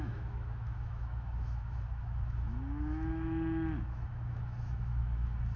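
A farm animal giving two drawn-out, moo-like calls: a short one at the start that falls away at its end, and a longer one about two and a half seconds in that rises, holds level and then drops off. A steady low rumble lies underneath.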